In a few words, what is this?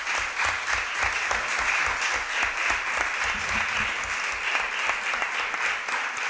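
applause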